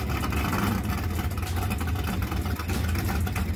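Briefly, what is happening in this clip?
Drag-racing car's engine running loud and rough at the starting line.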